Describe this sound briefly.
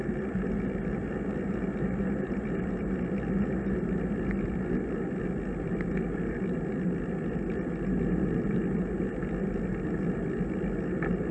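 Steady wind rush and road noise on the microphone of a camera riding along on a road bicycle.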